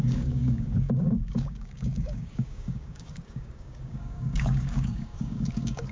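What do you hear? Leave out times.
Clicks and knocks of rod, reel and gear against a plastic fishing kayak as a hooked fish is reeled up alongside, over a steady low rumble.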